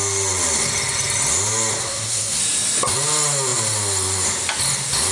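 Coats tire changer's electric turntable motor running in short bursts: it spins up with a rising whine, runs a second or two and stops, about three times, as a tire is worked onto the rim.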